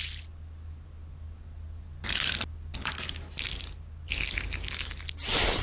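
Small plastic Lego tiles crunching and clattering as hands scrunch and mix a heap of them, in several separate bursts over the second half.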